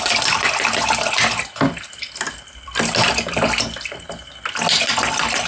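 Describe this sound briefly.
Water running from a toy kitchen sink's faucet into its plastic basin, splashing over plastic toy vegetables rinsed under it, with light plastic knocks. The flow breaks off and starts again several times.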